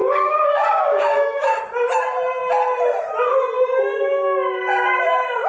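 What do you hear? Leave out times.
A Siberian husky and English springer spaniels howling together: several long, overlapping howls sliding up and down in pitch.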